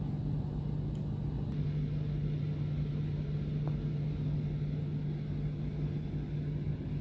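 Steady low mechanical hum with one constant low droning tone under a faint even hiss, typical of a vessel's running machinery or ventilation heard inside a cabin.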